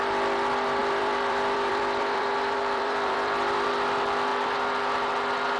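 Stock car's V8 engine running under full throttle at steady high revs, heard loud from inside the cockpit over a constant rush of wind and road noise.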